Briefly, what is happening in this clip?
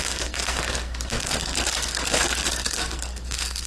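Plastic bags crinkling and crackling as hands rummage through a clear plastic bag packed with small baggies of diamond painting drills.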